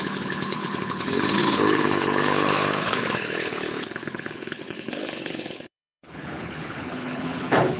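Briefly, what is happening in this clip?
Motor vehicle engine running.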